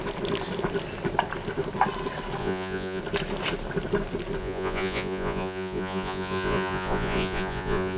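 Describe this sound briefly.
Soup boiling faintly in a steel stockpot, a soft steady bubbling and patter over a low hum. It is broken by a few light knocks of a ladle against the pot as the soup is stirred.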